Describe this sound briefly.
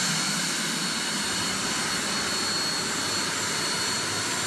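Aérospatiale Lama helicopter's Turbomeca Artouste turboshaft engine running during start-up, with a steady high-pitched turbine whine.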